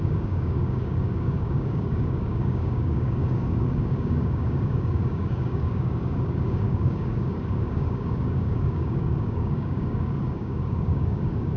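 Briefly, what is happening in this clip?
Steady low rumble of a car driving at expressway speed, heard from inside the cabin: tyre and road noise mixed with the engine.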